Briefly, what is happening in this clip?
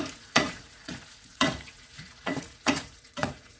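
Wooden spatula stirring shrimp and chayote squash in a nonstick frying pan.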